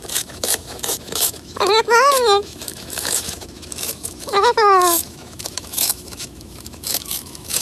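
Moluccan cockatoo chewing and tearing a cardboard box with its beak, a scatter of crunching, tearing clicks throughout. In between it mumbles short talking-like phrases: one ending just at the start, one about one and a half seconds in and one about four and a half seconds in.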